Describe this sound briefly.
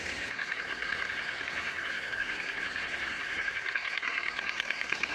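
Diesel engine driving a homemade sawmill, running steadily with a steady high whine over its low hum.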